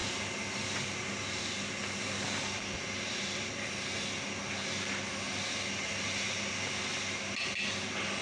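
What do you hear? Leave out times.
Knife blade knocking on a plastic cutting board while slicing soft idlis.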